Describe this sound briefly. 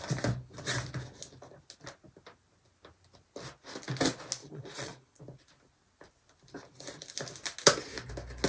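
A knife slitting the packing tape on a small cardboard box: short, irregular scraping and tearing strokes with a few sharp clicks, stopping and starting.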